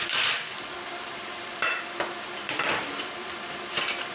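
Sheet-metal ballast cover of a fluorescent light fixture being worked loose and lifted off: a short scraping rattle near the start, then several sharp metallic clicks and clanks.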